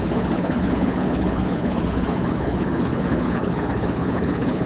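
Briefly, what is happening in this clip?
Troy-Bilt Bronco riding lawnmower's engine running steadily at constant speed while mowing and shredding leaves.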